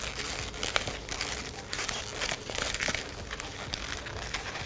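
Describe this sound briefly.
Latex modelling balloons being twisted by hand: the rubber rubbing and crackling, with many short sharp crackles.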